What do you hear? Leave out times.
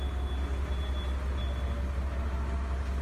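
Forklift engine running steadily with a deep, even drone while it moves a large framed load.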